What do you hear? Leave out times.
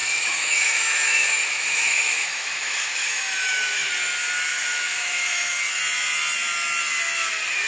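Power tool running with a steady high whine.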